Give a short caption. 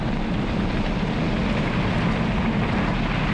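Steady wind rumble buffeting the microphone of a camera riding on a mountain bike moving fast along a gravel forest road, with the tyres' rolling noise on the gravel underneath.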